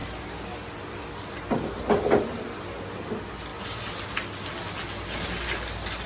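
A clear plastic carrier bag rustling and crinkling as a hand rummages in it among packaged food. A brief louder bump comes about two seconds in.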